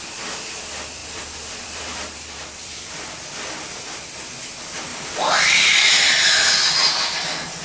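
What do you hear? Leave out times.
Water from a hose spraying hard onto a desktop computer tower: a steady hiss of spray.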